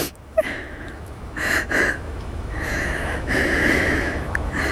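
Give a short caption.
A car engine fades away.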